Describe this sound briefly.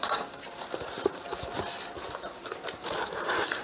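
Cardboard shipping box being opened by hand: flaps and packaging rustling, scraping and tearing in a string of irregular sharp crackles.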